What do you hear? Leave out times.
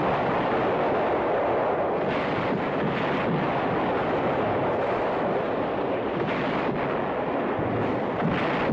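Artillery barrage.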